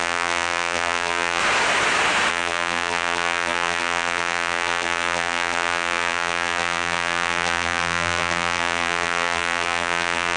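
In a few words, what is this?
water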